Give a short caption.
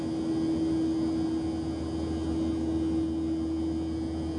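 Steady in-flight cabin drone of a Boeing 737-700, heard from a window seat beside its CFM56-7B turbofan engine: a low rumble with a constant hum over airflow noise.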